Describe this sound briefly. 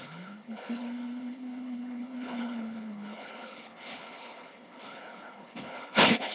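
Frightened tabby kitten hissing in several short breathy bursts.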